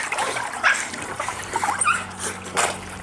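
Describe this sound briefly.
Boston terrier whining in several short, high whimpers, with pool water splashing and trickling.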